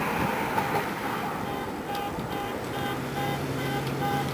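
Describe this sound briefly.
City street traffic and rushing noise heard from a moving bicycle.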